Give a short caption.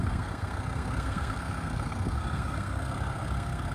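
Kubota MU5702 tractor's four-cylinder diesel engine running steadily at low speed as it pulls a heavily loaded tipper trailer.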